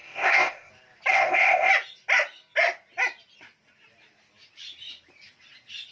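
A tan short-haired dog barking behind a wire gate: about seven short barks in the first three seconds, one, then three in quick succession, then three more spaced out and growing fainter. Faint high chirps follow near the end.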